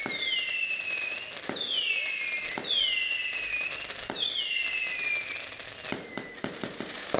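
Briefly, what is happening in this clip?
Winda Fireworks Super Sonic 200-gram, 25-shot cake firing.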